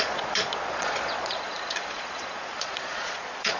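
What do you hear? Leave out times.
A hammer striking a steel sledgehammer head to drive it down onto its wooden handle: sharp metallic clanks in runs of several blows with short pauses between.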